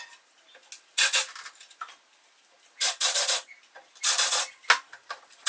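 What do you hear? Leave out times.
Cordless drill boring into a board table top with a small bit, run in short bursts.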